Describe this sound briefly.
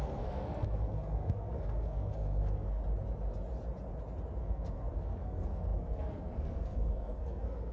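Inside a moving bus: steady engine drone and road rumble in the cabin.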